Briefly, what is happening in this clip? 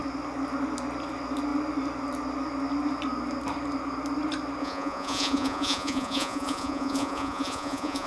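Close-up crunching and chewing of crispy deep-fried pork intestine (chicharon bulaklak).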